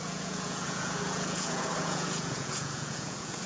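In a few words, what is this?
engine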